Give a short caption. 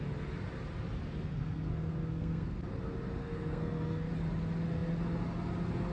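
Honda Civic's 1.8-litre R18 four-cylinder engine running through an aftermarket rear exhaust while driving, heard from inside the cabin over steady road noise.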